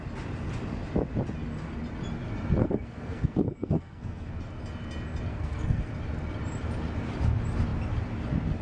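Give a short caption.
Freight train of double-stack container well cars rolling past on the rails: a steady low rumble of wheels with irregular knocks and rattles from the cars.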